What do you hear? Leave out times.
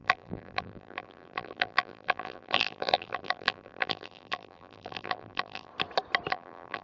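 Mountain bike rattling over a bumpy singletrack.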